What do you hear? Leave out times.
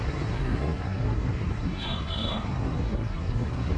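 Steady road and wind noise of riding in a moving car, with wind buffeting the microphone and passing traffic.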